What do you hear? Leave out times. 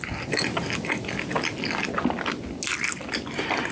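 Close-miked biting and chewing of a matcha-cream cronut, its flaky laminated croissant pastry giving many sharp, irregular crackles and crunches.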